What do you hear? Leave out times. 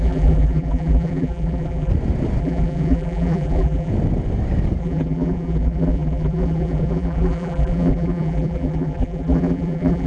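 Yamaha DragStar Classic's V-twin engine running as the motorcycle cruises along a road, under heavy low wind rumble on the camera microphone.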